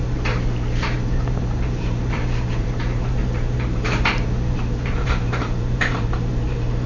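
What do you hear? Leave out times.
Light, scattered clicks and ticks of a powder measure and long charging die being turned by hand into the turret of a reloading press, metal and plastic parts touching.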